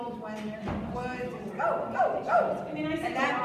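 A dog yipping a few times in quick succession a little past halfway, over indistinct talking.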